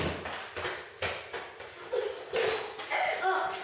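A few sharp thumps on a concrete floor, each ringing briefly in the echoing garage, with a child's brief vocal sounds in between.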